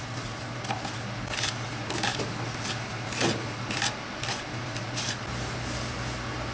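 Kitchen knife slicing shallots on a wooden cutting board: about eight sharp taps of the blade on the board at uneven intervals, stopping a little after halfway.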